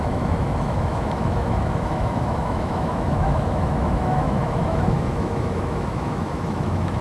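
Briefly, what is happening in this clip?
Steady low rumble of vehicle engines.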